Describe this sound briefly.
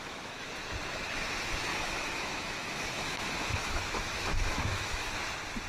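Rushing whitewater of a flooded creek heard close from a kayak, a steady roar of rapids with occasional dull thumps from water and paddle hitting the boat, and wind on the microphone.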